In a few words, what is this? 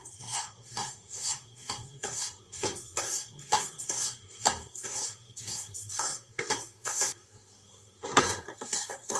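spatula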